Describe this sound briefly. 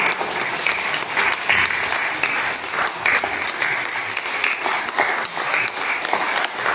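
Audience applauding: many hands clapping steadily and densely throughout.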